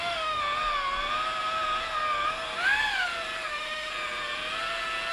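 Electric rotary polisher running with its pad on car paint, buffing out sanding scratches: a steady motor whine that wavers slightly in pitch and rises briefly about three seconds in.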